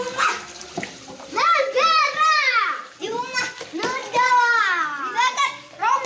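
Young children's high-pitched squeals and laughter in several rising-and-falling cries, with water splashing in a shallow paddling pool.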